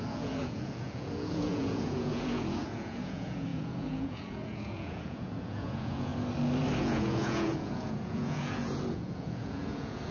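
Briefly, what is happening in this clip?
Pack of BriSCA F1 stock cars with V8 engines racing round the oval, engine notes rising and falling as the drivers accelerate and lift, with louder surges each time cars pass close by.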